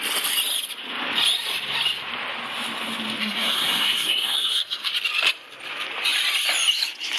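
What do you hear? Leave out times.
Radio-controlled Traxxas LCG Slash truck driving on a dirt track, its motor giving a high-pitched whine that rises and falls with the throttle.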